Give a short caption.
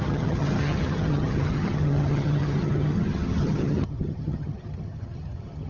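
Boat's churning wake and wind buffeting the microphone over the steady low drone of the boat's engine while trolling.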